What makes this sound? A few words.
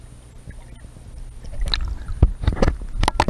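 water splash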